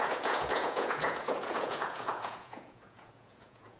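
Audience applauding, dying away about two and a half seconds in.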